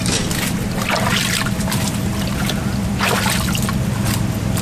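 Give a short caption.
Water splashing and sloshing in a tub as live bass are lifted out of it by hand, in several short bursts, over a steady low hum.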